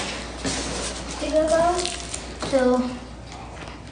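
A person's voice, faint and indistinct, in two short phrases about one and a half and three seconds in.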